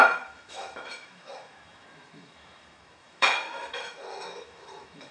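A white bowl and a utensil clinking as they are handled and set down on a hard floor: two sharp ringing clinks about three seconds apart, with a few lighter knocks between.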